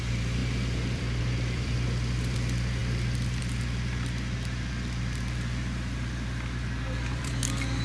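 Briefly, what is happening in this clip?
Sany SY50U mini excavator's engine running steadily under load while its Mongo flail mulcher head shreds brush, with crackling and snapping of wood and vegetation.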